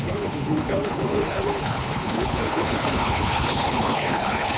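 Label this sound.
model steam locomotive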